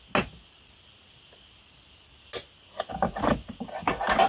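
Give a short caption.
Cast-iron parts of an 1898 meat grinder being handled and fitted back together on a wooden table: scattered clicks and knocks, with a few busier stretches of handling noise.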